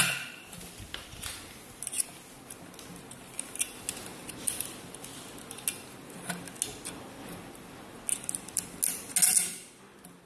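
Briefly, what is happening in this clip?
Handling noise of stainless-steel and glass parts being fitted together: scattered clinks, taps and knocks.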